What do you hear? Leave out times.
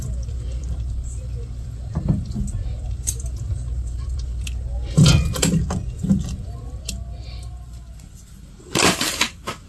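Metal tongs clinking and scraping against a stainless steel pot of saucy braised pork backbone over a steady low hum.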